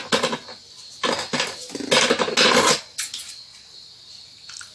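Close handling noise of scissors and satin ribbon: a clatter as the scissors are picked up, then crackly rustling of the ribbon being handled and cut, in three bursts over the first three seconds and a faint click near the end.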